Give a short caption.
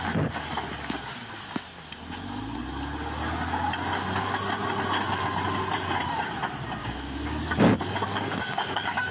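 Caterpillar D6R XL crawler dozer's diesel engine working hard, its revs swelling and sagging again and again as the dozer pushes into brush and trees.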